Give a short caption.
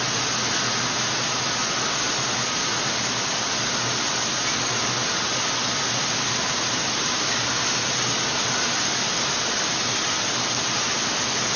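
Automatic bottling line for plastic water bottles running: steady machine noise with a low hum.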